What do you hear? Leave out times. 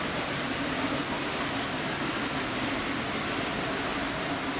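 Steam train heard from an open passenger car: a steady rush of running noise from the locomotive working and the cars rolling on the rails, with a steady low hum underneath.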